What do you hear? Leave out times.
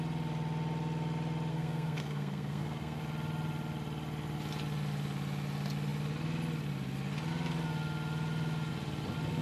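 Hanix mini excavator's engine running steadily at low speed.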